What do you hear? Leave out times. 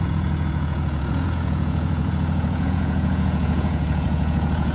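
Diesel Toyota Land Cruiser engines running at low revs as the trucks crawl over rocks, heard in a string of cut-together clips.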